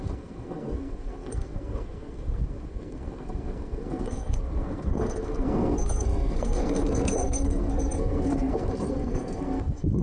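Zero FX electric enduro motorcycle ridden over a rough dirt track: constant rattling and clattering from the bike over the bumps, with a faint high whine from the electric drive coming and going. Two loud thumps near the end.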